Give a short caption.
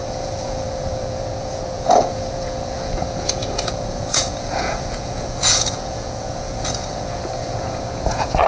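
A few light clicks and knocks of hand tools being handled over a steady background hum.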